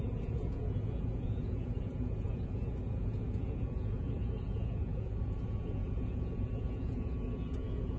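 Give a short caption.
Combine harvester running under load while cutting a standing grain crop, heard from inside the cab: a steady, unbroken drone of engine and threshing machinery.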